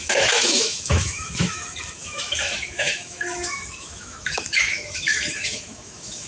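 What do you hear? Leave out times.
Water splashing and sloshing in a fish tank as liquid is poured in from a cup and the surface churns, in irregular separate splashes.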